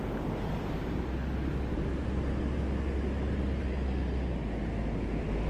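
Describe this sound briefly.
Surf breaking and washing up a sandy beach.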